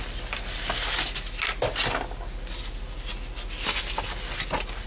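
Folded paper colour chart rustling and crackling as it is handled and opened out, in several short bursts.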